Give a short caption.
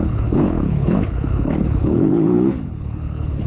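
Yamaha YZ250 two-stroke dirt bike engine being ridden hard, its revs rising and falling constantly as the throttle is opened and chopped again and again.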